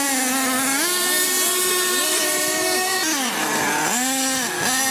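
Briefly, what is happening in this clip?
Several small nitro engines in radio-controlled HPI Racing monster trucks, revving up and down over one another as the trucks are driven.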